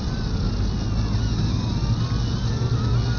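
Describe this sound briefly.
Wind rumbling on the microphone, with the faint whine of a distant DLFPV DL-1060 micro quadcopter's brushed motors, rising and falling in pitch as it flies.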